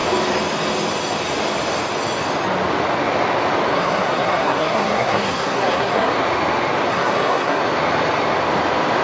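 Kyoto Tango Railway 'Tango no Umi' limited express train moving slowly along the platform: a steady running noise from its wheels and underfloor gear, with a faint high whine that fades out about two and a half seconds in.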